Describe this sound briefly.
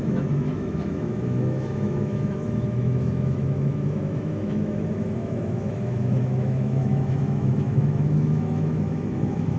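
Z2N double-deck electric multiple unit Z 20781 running.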